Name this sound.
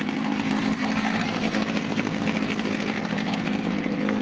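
outboard motor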